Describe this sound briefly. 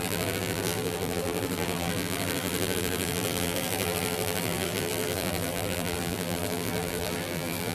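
Busy market crowd chatter, many voices blending into a steady din, over a steady mechanical hum.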